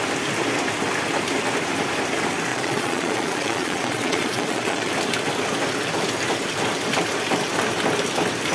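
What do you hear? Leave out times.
Steady rain falling and splashing on water and leaves.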